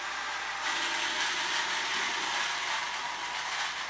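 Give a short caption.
Small electric gear motors of an Arduino-controlled rover whirring and grinding as it drives itself around.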